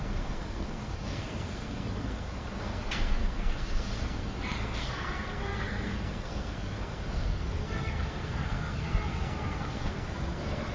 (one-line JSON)
{"title": "Smaragdplein, Amsterdam, Nederland - Populier/ Poplar", "date": "2013-10-18 14:00:00", "description": "(description in English below)\nDe populieren op dit plein maken een ritselend geluid. Voor sommige mensen is dit een rustgevend geluid in de hectische stad, een plek waar je naar de natuur kunt luisteren en tot bezinning kunt komen.\nThe poplars on this square make a rustling sound. For some people this is a soothing sound in the hectic city, a place where you can listen to nature and one can awaken the senses.", "latitude": "52.35", "longitude": "4.90", "altitude": "4", "timezone": "Europe/Amsterdam"}